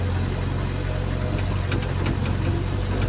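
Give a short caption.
Hydraulic excavator's diesel engine running steadily, heard from inside the operator's cab.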